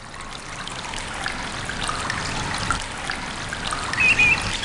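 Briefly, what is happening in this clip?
A steady rushing noise like a trickling stream fades in and grows louder.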